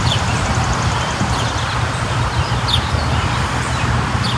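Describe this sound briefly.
Birds calling outdoors.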